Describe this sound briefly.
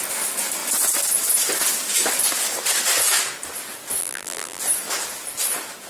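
A small dog chewing a hard treat, with irregular crunches and clicks, mixed with the rustle of a handheld camera being moved about.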